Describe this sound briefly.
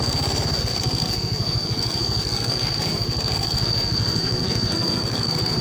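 Vehicle running along a rural road.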